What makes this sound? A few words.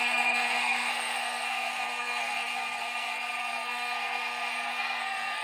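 hair dryer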